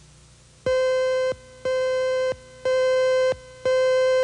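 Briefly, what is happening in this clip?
Videotape countdown leader tones.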